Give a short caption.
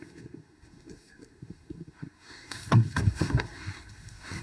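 Handling noise.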